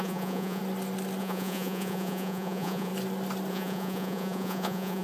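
A spatula stirring fried chicken sausage slices in a pan, making scattered light clicks and scrapes over a steady low hum.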